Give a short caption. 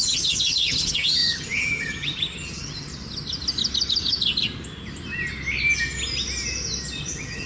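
Birds chirping and singing, with several loud, fast trills, over a faint steady background hiss.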